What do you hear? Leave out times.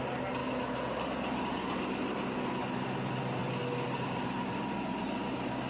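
Diesel locomotive pulling a passenger train out of the station and passing close by, its engine rumbling loudly and steadily under load as the train gets under way.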